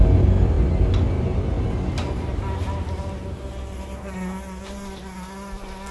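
A deep rumble fades out, and from about two-thirds of the way in a fly buzzes with a wavering hum. A few faint clicks are heard.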